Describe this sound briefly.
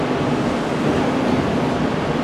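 Steady running rumble of a Meitetsu 6000 series electric train, heard from inside the carriage.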